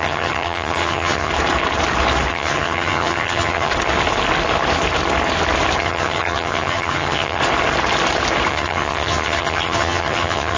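A steady, dense crackling and pattering noise with a low rumble underneath, starting abruptly.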